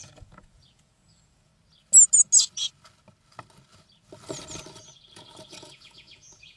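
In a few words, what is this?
blue tit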